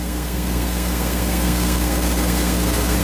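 Steady hiss with a low electrical hum under it, slowly growing louder through a pause in speech: the recording's background noise.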